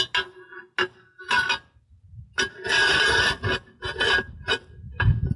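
Steel tire irons scraping and clicking against an alloy wheel rim and the tire bead as they are worked in between bead and rim. A run of short clicks and scrapes, with a longer rasping scrape about two and a half seconds in.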